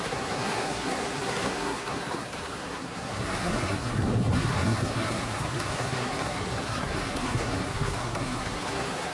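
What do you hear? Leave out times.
Steady rain falling.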